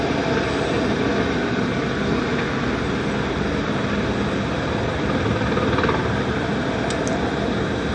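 Steady mechanical whir and rush from rooftop ventilation fans mixed with helicopters running on the field below.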